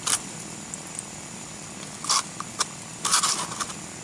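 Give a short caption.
A few short scratchy rustles.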